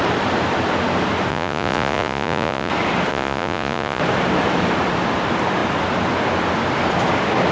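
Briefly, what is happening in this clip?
Steady wind noise on the microphone over a low, even diesel engine drone from the container ship and the harbour tug towing at her stern.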